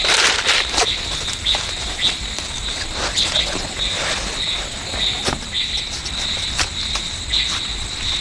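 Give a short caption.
Rustling and scuffing of rubber boots being pulled off and rubber sandals slipped on over grass, with several sharp clicks, over steady high-pitched insect chirring.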